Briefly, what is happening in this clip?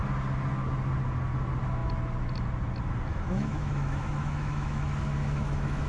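Infiniti G37 sedan's engine running steadily while driving, as a constant low drone.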